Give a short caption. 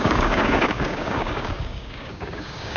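Mountain bike ridden fast on a dirt trail: Kenda Hellkat Pro tyres rushing and skidding through loose dirt, with loud bursts of noise as the bike tears past and drifts through the turns, and a steadier rolling rush in between.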